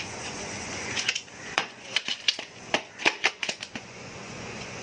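Hands patting and pressing loose, spongy potting mix of coco peat, compost and ash down in a plastic pot, with a quick run of sharp clicks and crackles through the middle of the stretch.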